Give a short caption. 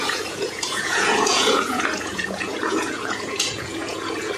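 Bitter gourd and meat curry sizzling in a pot as a metal spatula stirs through it: a hiss that swells and eases unevenly, with an occasional light scrape.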